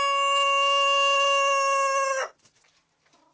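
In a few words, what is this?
rooster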